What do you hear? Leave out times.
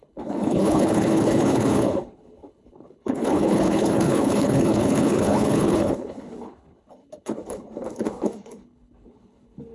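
Bernina sewing machine stitching a seam in three runs.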